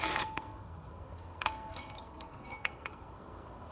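Terracotta plant pot being handled on a wooden slatted shelf: a short scrape at the start, then a sharp knock about one and a half seconds in that rings briefly, and a lighter knock near the end.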